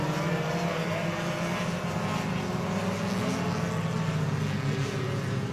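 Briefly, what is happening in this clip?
Several dirt-track race cars running hard around the oval, their engines overlapping with pitch rising and falling as they accelerate and lift.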